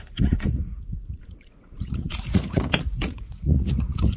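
A small hooked redfish splashing at the surface beside a plastic kayak, then a run of short knocks and rustles as it is swung aboard on the line, over a low wind rumble on the microphone.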